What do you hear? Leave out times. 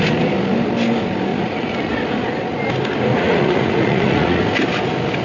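Leather edge beveler shaving along the edge of a stitched leather wallet panel: a soft, steady scraping as thin curls of leather peel off.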